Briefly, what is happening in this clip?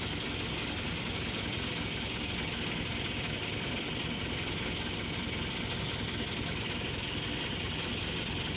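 Fishing boat's engine idling, a steady, even noise.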